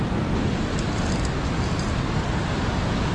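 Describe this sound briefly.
Steady, loud rushing of a gorge's mountain stream or waterfall.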